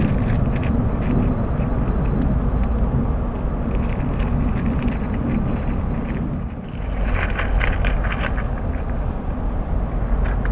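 Hedgehog feeding and moving about on dry leaf litter and bark chips: scattered small crackles and clicks, busiest a little past halfway, over a steady low rumble.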